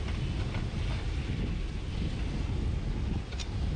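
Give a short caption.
McCormick X7.624's 6.7-litre six-cylinder diesel working steadily under load pulling a five-furrow reversible plough, mixed with wind rumble on the microphone. Scattered short knocks and scrapes come from soil and clods against the plough bodies.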